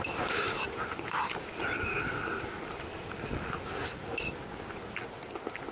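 Someone eating with a fork: soft chewing and three light clicks of the metal fork against the bowl, the sharpest about four seconds in.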